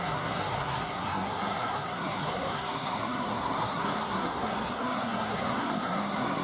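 Diesel engine of a heavily loaded Mitsubishi Fuso cargo truck running steadily under load as the truck drives past close by. The sound grows a little louder toward the end.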